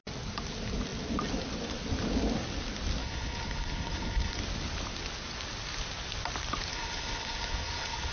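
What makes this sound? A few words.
rain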